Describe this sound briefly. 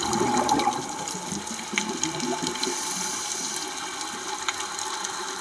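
Underwater ambience picked up by a camera in its housing.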